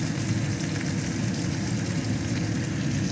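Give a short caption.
Steak sizzling in a frying pan.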